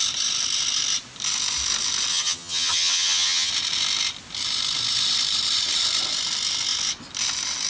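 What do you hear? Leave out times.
Small hobby servo motor (GW Servo) whirring with a gear buzz as it sweeps an ultrasonic sensor back and forth.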